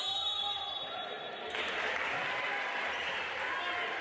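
Live sound of a girls' basketball game in a school gym: crowd and player voices over the ball bouncing on the hardwood floor. The sound jumps abruptly just under two seconds in.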